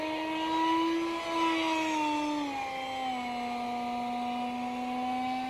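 Whine of an electric RC park jet in flight: a Fasttech 2212/6 2700 Kv brushless outrunner motor spinning an RC Timer 6x3x3 carbon three-blade prop. It is a steady tone with harmonics whose pitch drops a little about two and a half seconds in and then holds.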